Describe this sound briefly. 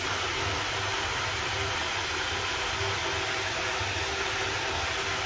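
Finolex wall fan running steadily: an even rush of air from the blades with a steady low hum from the motor.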